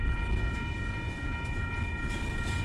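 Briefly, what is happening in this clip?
Double-stack intermodal container cars of a freight train rolling past at close range with a steady low rumble, over a continuous high ringing tone made of several pitches.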